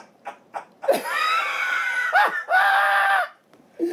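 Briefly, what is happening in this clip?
Men laughing hard and loudly, in two long high-pitched bouts.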